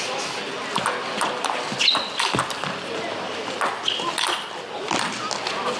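Table tennis rally: the celluloid ball struck by rubber-faced paddles and bouncing on the table, a series of sharp, unevenly spaced clicks. Two brief high squeaks are also heard.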